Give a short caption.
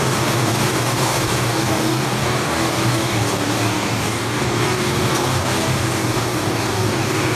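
Winged dirt-track sprint cars racing around the oval, their V8 engines running continuously and swelling a little as the cars come round.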